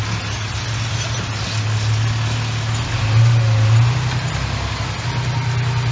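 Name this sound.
truck engine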